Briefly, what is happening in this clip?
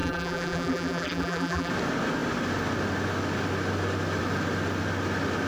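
Steady hum of a running air-conditioning unit.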